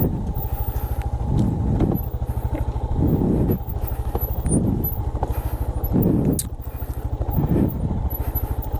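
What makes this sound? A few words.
motorcycle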